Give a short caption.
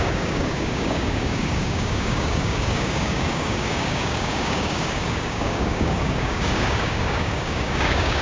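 Storm at sea: a steady loud rush of wind and surf.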